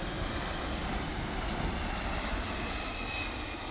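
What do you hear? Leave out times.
Jet noise of a Boeing 747-400's four turbofan engines as the airliner flies past low on final approach.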